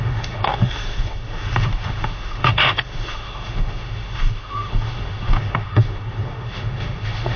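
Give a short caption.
Airsoft guns firing: scattered sharp single shots.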